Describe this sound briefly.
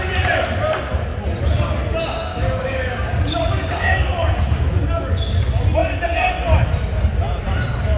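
Basketball being dribbled and bouncing on a hardwood gym floor, frequent short knocks, with players' voices calling out in the background and the echo of a large gymnasium.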